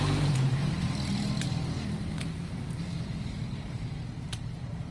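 A motor vehicle engine hums and fades away as it passes. A few sharp clicks come through it, from pruning shears cutting into a root ball.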